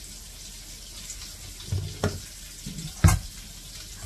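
Hamburger patties sizzling steadily in a frying pan, a soft high hiss, with two sharp knocks about one and a half and two and a half seconds in.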